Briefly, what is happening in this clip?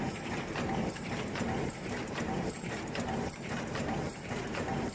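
Automatic paper cup forming machine running: a steady, rapid clatter of mechanical clicks over an even hum.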